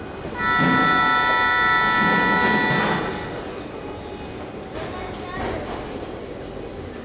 berlin: u-bahnhof schönleinstraße - the city, the country & me: sweeper, train pulling into subway station, announcement
7 April 2009